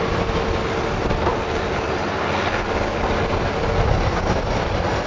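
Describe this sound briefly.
Kobelco SK200 crawler excavator's diesel engine and hydraulics running under load while digging and loading dirt, with a steady whine that comes and goes.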